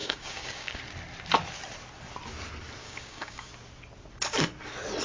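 Close mouth sounds of eating a frozen strawberry off an ice cream cake: quiet chewing with a few short, sharp smacks, one at the start, one about one and a half seconds in, and the loudest about four and a half seconds in.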